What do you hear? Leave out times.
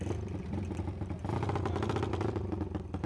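Motorcycle engine running steadily at road speed, with wind rush on the microphone and the other bikes of the group around it.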